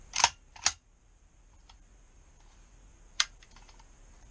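Sharp metallic clacks from the steel action of a Well AKS-74U gas blowback airsoft replica being worked by hand: two in the first second and a third about three seconds later. A really metallic-sounding mechanism.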